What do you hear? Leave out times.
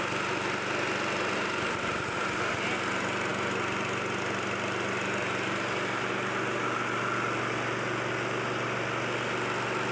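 KD 500 WG mini rice mill running steadily while milling rice, a continuous even mechanical drone.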